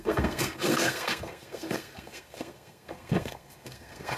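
A cardboard product box being opened and its packaging handled: rustling and scraping of cardboard and plastic, with a single sharp knock a little over three seconds in.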